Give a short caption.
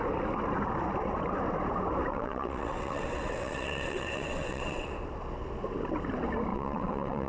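Scuba diver breathing through a regulator underwater: a short hissing inhale, a long stretch of crackling exhaled bubbles.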